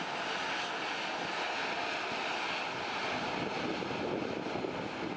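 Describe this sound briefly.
Bombardier Q400's twin Pratt & Whitney PW150A turboprops running as it rolls out and taxis: a steady propeller drone with a high whine over it. The highest part of the sound drops away briefly a few times.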